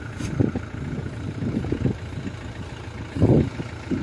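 Engine of a farm rice-hauling vehicle idling steadily, with a few louder low bumps, the loudest about three and a half seconds in.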